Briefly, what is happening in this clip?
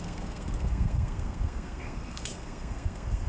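A bicycle rolls close past and comes to a stop.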